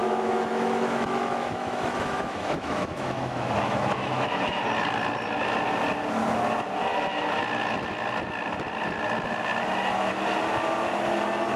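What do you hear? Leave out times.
Ford Mustang FR500S race car's 4.6-litre V8, heard from inside the cabin at racing speed.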